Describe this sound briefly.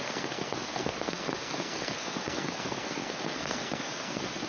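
Steady rain falling, with many close drops striking an umbrella overhead in sharp, scattered taps.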